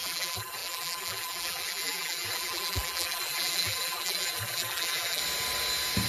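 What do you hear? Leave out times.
Cordless vacuum cleaner fitted with a 100,000 RPM brushless DC motor, running at its low speed setting: a steady high-pitched whine over rushing suction air.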